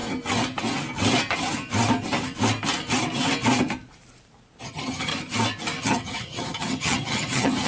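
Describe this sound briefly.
Cloth being rubbed over the turned tree-root wood vessel: soft, regular wiping strokes.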